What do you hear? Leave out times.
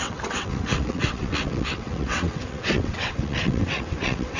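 A thermal fogger blowing oxalic acid vapour over bee hives for varroa mite treatment.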